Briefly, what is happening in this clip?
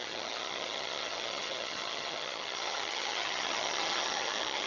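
Handheld hair dryer blowing steadily as damp hair is blow-dried, with a faint whine under the rush of air.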